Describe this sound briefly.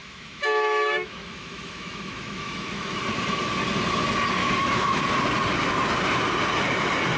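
Diesel freight train with NR-class locomotives approaching and growing steadily louder.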